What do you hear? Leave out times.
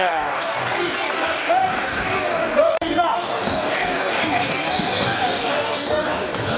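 Basketball game sounds in an echoing gym: a ball bouncing on the hardwood floor, sneakers squeaking, and many indistinct voices of players and spectators calling out.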